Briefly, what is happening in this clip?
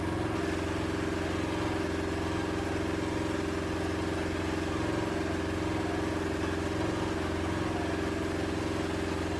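Small boat's outboard engine running steadily at low speed, an even hum.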